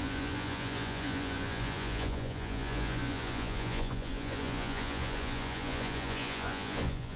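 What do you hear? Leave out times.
Scania Citywide city bus driving, heard from the driver's seat: steady engine and road noise. A few sharp knocks come through.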